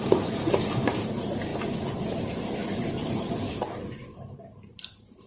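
A steady rushing noise, like running water, that fades out about three and a half seconds in. Over it come a few light taps of a metal spoon and fork against a plastic bowl as fried vermicelli noodles are scooped up, and a couple more taps near the end.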